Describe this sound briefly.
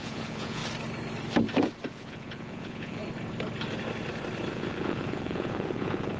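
Portable bandsaw sawmill's engine running steadily, its band wheel turning with the blade broken off.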